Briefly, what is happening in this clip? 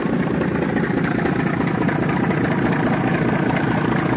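Diesel engines of a large river passenger launch running steadily under way at about 600 rpm, a loud, even drone from the exhaust stacks on deck.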